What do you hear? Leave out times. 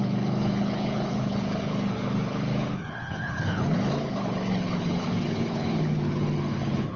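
Pickup truck engines running hard at high revs as demolition derby trucks push against each other.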